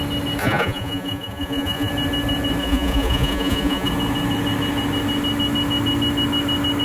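Crown triple-mast forklift lowering its mast and carriage: a steady hum with a fast, even, high-pitched beeping alarm, a single click about half a second in, and a low rumble coming up about two and a half seconds in.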